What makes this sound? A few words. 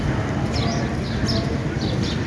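bird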